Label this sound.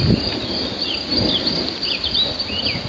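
bird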